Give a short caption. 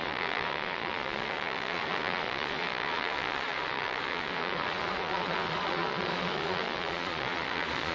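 A huge swarm of flies buzzing as one loud, steady, dense drone.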